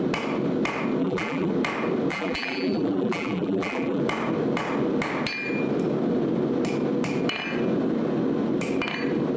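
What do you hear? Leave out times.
Hand hammer striking a red-hot steel bar on an anvil, some blows leaving a short metallic ring.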